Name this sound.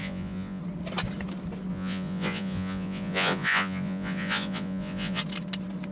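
welder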